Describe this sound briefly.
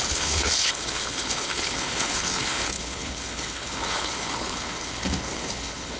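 Beaten egg sizzling in an oiled square rolled-omelette pan, the sizzle swelling each time a fresh portion of egg is poured in or the omelette is rolled.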